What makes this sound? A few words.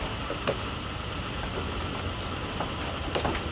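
room tone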